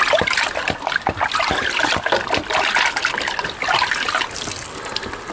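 Hands sloshing and splashing water in a galvanized metal bucket while washing pieces of raw meat, with water dripping from a piece lifted out near the end.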